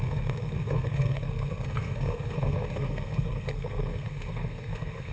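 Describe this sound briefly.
Car engine and road noise heard from inside the cabin while driving, a steady low rumble.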